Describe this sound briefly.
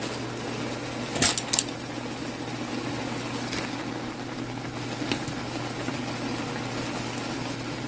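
Water boiling around a block of instant ramen noodles in a skillet.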